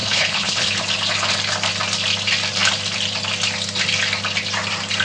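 Chopped garlic and a piece of hot pepper sizzling in hot oil in a wok: a steady hiss full of fine crackles.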